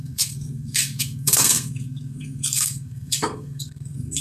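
Crisp crunching and cracking of food being eaten and handled, about six short crunches, the loudest about one and a half seconds in. A steady low hum runs underneath.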